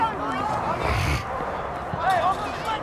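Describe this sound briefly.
Scattered, overlapping shouts and calls from soccer players and sideline spectators on an open field, no words clear, going on throughout.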